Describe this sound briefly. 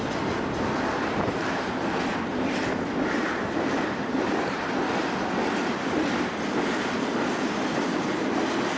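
Empty double-stack well cars of a freight train rolling past, their steel wheels running on the rails with a steady, loud rattle.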